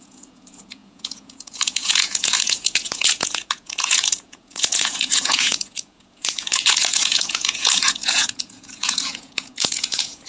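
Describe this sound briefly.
Plastic candy wrappers crinkling and rustling in the hands, in bursts with quieter gaps.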